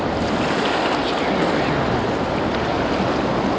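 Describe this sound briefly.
Rushing river water running through rapids, a steady loud hiss, with wind buffeting the microphone.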